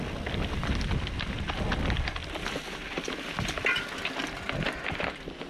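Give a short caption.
Mountain bike rolling down a loose, rocky singletrack: tyres crunching and crackling over gravel, stones and dry grass, with a constant stream of small clicks and rattles.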